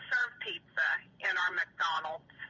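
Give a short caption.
Speech only: a person talking over a telephone line.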